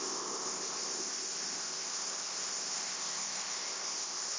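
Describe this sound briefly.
Steady high-pitched chorus of insects calling.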